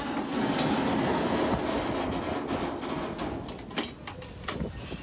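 Freight cars, led by a centerbeam flatcar, rolling on the rails: a steady rumble of wheels on track that gradually fades, with a few sharp metallic clanks about three and a half to four and a half seconds in.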